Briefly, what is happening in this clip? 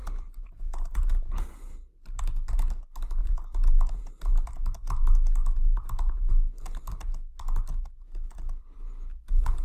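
Typing on a computer keyboard: quick runs of key clicks with a few short pauses as a sentence is typed out.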